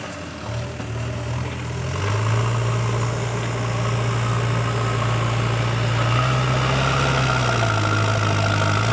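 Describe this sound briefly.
Diesel engine of a JCB backhoe loader running under load, its pitch rising and falling again and again as the machine works.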